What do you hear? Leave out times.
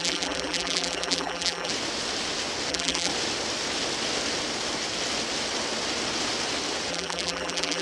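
Heavy rain hitting a roof: a steady, dense hiss with no single drops standing out and no let-up.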